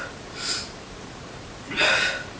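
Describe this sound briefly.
A woman breathing hard from the effort of a heel-tap ab exercise.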